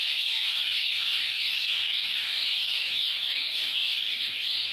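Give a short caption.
Many birds chirping at once in a dense, steady chorus with no pauses.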